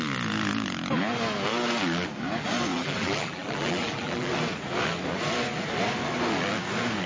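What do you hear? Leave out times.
Motocross motorcycle engines, more than one bike, revving up and dropping back over and over as the riders work the throttle through the jumps.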